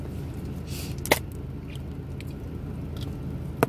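Mayonnaise squeezed from a plastic squeeze bottle onto shredded cabbage slaw, with two sharp clicks about two and a half seconds apart over a steady low hum.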